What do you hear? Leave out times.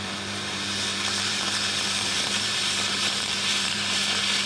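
Welder arc running on aluminium frame profiles.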